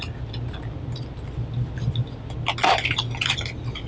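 Cardboard box and paper instruction leaflet being handled and folded shut: soft rustling and small scattered clicks, with one sharp click about three seconds in.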